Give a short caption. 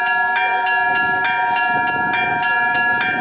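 Orthodox church bells ringing a continuous festal peal: several bells sounding together in quick, even strokes, each stroke leaving a ringing tone.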